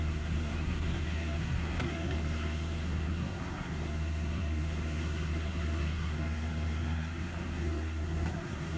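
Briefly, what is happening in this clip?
CAT 305.5E2 mini excavator's diesel engine running steadily while it digs and lifts dirt, its note dipping briefly a few times.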